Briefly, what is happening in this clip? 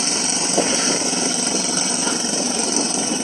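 Motorcycle engine running while riding, with wind and road noise.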